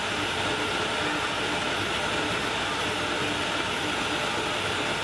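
CNC router spindle engraving three-layer HDPE plastic sign board, with its dust collection pulling through the hose: a loud, steady machine noise, with a faint low tone coming and going as the gantry moves.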